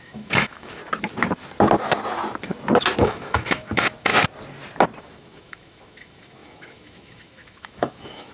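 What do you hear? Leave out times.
Wooden jig parts and tools knocking and clattering on a workbench while a jig is assembled.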